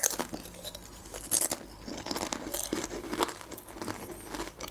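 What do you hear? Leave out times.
Close-miked biting and chewing of crunchy potato chips.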